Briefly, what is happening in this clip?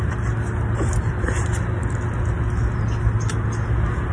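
Plastic fork scraping and picking through chili cheese fries in a foam takeout container, with faint clicks, over a steady low rumble.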